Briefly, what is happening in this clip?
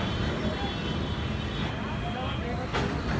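Diesel engines of excavators running steadily while they break up shop fronts, with scattered knocks and crashes of debris. Vehicle horns toot several times, and a crowd of men talks throughout.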